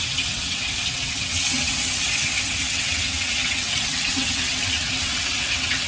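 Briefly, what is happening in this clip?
Marinated chicken leg pieces sizzling in hot oil in a steel wok.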